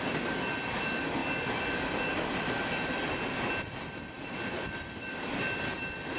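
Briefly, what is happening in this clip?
Empty coal cars of a long freight train rolling past at speed: a steady rumble and clatter of wheels on rail.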